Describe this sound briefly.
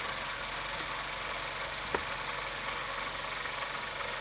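Homemade compressed-air engine running, with a steady hiss of escaping air and several light clicks scattered through it. The hiss is the air blow-by in the engine: a lot of air slips by its loosened, low-friction parts.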